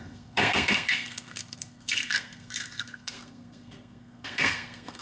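Eggs being cracked against a mixing bowl: sharp knocks and clicks of shell on the bowl, grouped about a second in and again two to three seconds in, with one last crack near the end.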